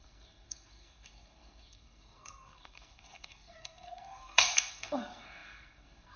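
Kitchen scissors cutting through a cooked lobster claw's shell: a few faint clicks, then one loud, sharp crack as the shell splits, about two-thirds of the way through.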